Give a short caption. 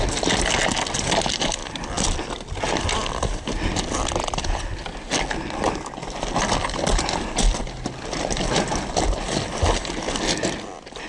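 Boots crunching and scuffing on loose crushed-stone gravel as someone walks around a motorcycle, in a run of irregular clicks and crackles.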